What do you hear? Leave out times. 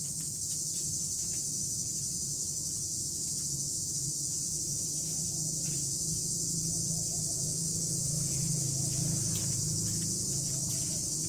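Cicadas shrilling in a steady, unbroken high-pitched chorus, with a low hum underneath and a few faint clicks.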